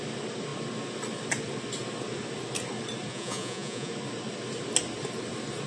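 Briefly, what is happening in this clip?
Steady low room hum and hiss, with about ten sharp light clicks or ticks scattered at uneven intervals.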